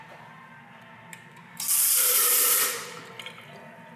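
Restroom sink faucet with lever handles turned on, water running into the basin for about a second before it is shut off. It is turned on again near the end.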